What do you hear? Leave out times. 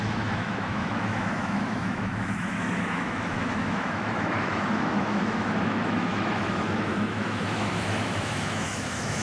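Air Canada Boeing 777's GE90 turbofan engines running close by as the jet rolls onto the runway for takeoff: a steady, loud jet roar and blast.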